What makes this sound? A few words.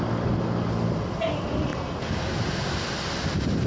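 truck engine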